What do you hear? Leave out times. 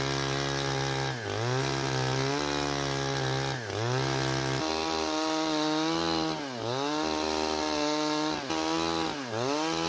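Two-stroke gasoline chainsaw ripping lengthwise through a log. The engine runs loud at high revs.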